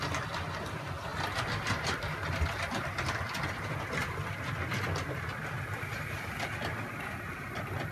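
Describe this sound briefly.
OO gauge model diesel locomotive running on the track: a steady electric motor hum with frequent light clicks from the wheels on the rails.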